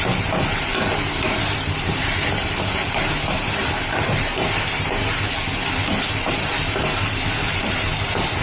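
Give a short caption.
Potato chunks frying in a thick spiced tomato-onion masala in a kadai, sizzling steadily while a spatula stirs, scraping and tapping against the pan.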